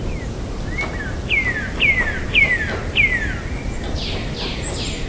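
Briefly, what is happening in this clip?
A songbird singing.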